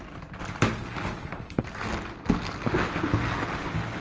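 Clear plastic wrapping crinkling and rustling around a packed speaker as it is handled in its box, with a few sharp clicks and knocks. The crinkling gets denser and louder near the end.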